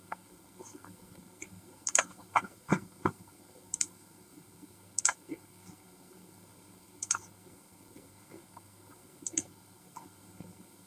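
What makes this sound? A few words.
computer mouse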